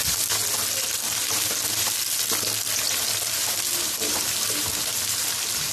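Sliced onions sizzling steadily in hot oil in a nonstick wok, with fine crackling, stirred with a wooden spatula.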